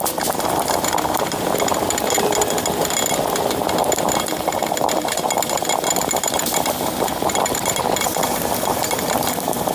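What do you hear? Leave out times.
Wood fire burning in a small metal twig stove under a pot, a dense run of irregular crackles and pops.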